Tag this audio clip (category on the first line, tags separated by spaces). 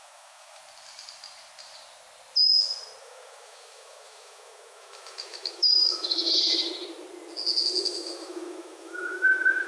Sound effects > Animals
autumn birdsong isolated birds